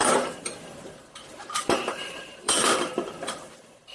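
Candle-making utensils clinking and knocking as they are handled and set down: three sharp knocks, near the start, about two seconds in and about three seconds in, with lighter clinks between them.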